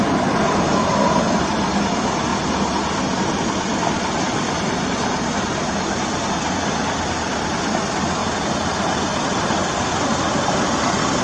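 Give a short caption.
Steady traffic noise from a convoy of garbage trucks, compactor and container trucks, driving past along the road below with their diesel engines running.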